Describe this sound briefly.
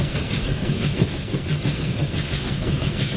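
Swedish SJ class E2 steam locomotive no. 1040, built 1910, heard from inside its cab while running on the line: a steady, loud mix of low mechanical rumble, steam hiss and wheel and rail clatter.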